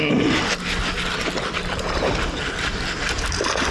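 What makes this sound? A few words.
fish splash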